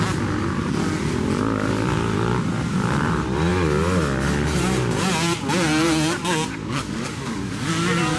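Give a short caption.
Several off-road dirt bike engines revving hard, rising and falling in pitch, as the bikes struggle up a steep dirt hill.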